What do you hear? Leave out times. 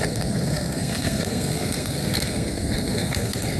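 Backpacking canister gas stove burner running steadily while a piece of meat held in tongs directly over the flame crackles and pops as its fat drips and flares. The pops are scattered.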